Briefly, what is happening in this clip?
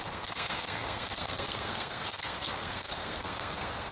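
Hands working in a plastic basin of water: light splashing and dripping with scattered small clicks.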